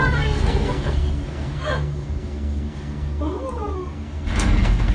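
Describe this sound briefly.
Gondola cabin noise heard from inside the cabin: a steady low hum.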